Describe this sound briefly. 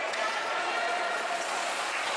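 Indoor ice arena ambience: a steady, echoing babble of overlapping spectators' and children's voices, with no single voice standing out.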